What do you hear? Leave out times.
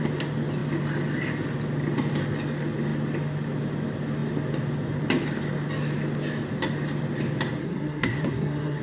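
Metal spoon stirring a thick cream sauce in a stainless steel saucepan, with scattered clinks of the spoon against the pan.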